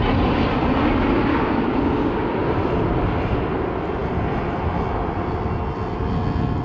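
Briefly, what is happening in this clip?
Boeing 787-9's Rolls-Royce Trent 1000 turbofans on final approach, passing low overhead.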